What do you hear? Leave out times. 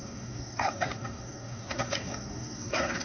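Light metallic clinks of a Toaks 900 titanium pot's lid being set on and the pot being handled: a few sharp clinks.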